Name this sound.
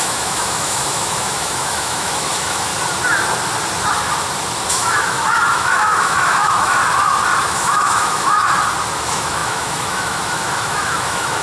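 crow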